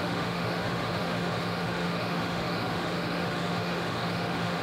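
Room tone: a steady low hum under an even hiss, unchanging throughout.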